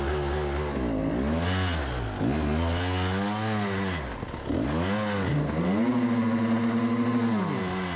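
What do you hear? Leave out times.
Dirt bike engine revving up and down over and over.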